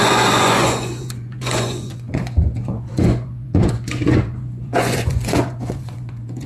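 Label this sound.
heat gun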